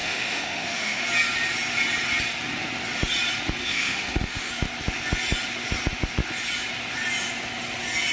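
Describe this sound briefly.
Stick (shielded metal arc) welding: the electrode's arc crackles and hisses, full of fine pops.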